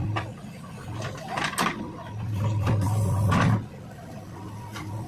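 JCB 3DX backhoe loader's diesel engine working under load as the backhoe digs and lifts soil. The engine swells twice, with sharp metallic knocks about one and a half seconds in and about three and a half seconds in, the second the loudest, after which the engine settles to a quieter steady hum.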